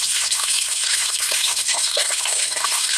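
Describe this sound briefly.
Water trickling steadily, with fine drips and splashes scattered through it, as of a small brook running over stones.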